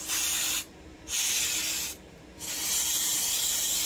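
Aerosol cleaner sprayed through a thin straw nozzle in three hissing bursts, the last the longest. It is blasting out the carburettor cavity on the air box of a McCulloch Pro Mac 700 chainsaw.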